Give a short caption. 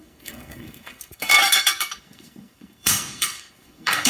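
Sheet steel clanking and ringing.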